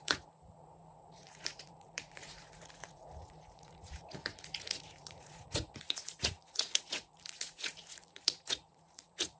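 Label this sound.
slime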